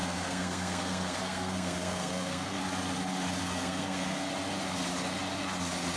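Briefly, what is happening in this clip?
New Holland 8360 tractor's diesel engine working under steady load, driving a trailed forage harvester that is chopping grass, with the harvester's whir and rush over the engine note. The sound grows louder as the outfit comes closer.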